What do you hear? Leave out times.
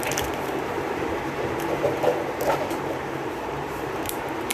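Clear cellophane wrappers on lollipops crinkling in scattered bursts as they are handled, over a steady background hum.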